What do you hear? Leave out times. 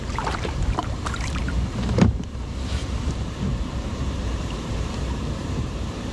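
Wind buffeting the microphone over water lapping against a kayak.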